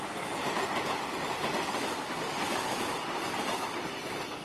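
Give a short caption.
Electric freight locomotive and a long container train running past on the main line.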